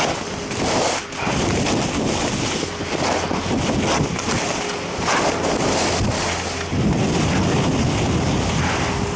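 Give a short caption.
Wind buffeting the microphone during a fast downhill ski run, with the hiss and scrape of skis carving over packed snow.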